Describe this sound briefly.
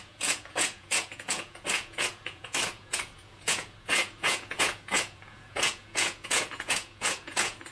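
Wooden pepper mill being twisted.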